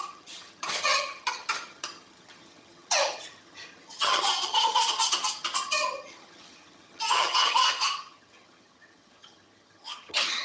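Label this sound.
toddler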